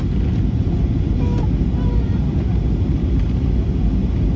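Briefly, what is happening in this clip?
Steady low cabin noise inside a Boeing 737-800 descending on approach: engine and airflow noise heard from a window seat over the wing, even in level throughout.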